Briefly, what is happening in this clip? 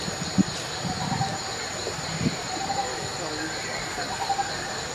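Steady high insect chorus.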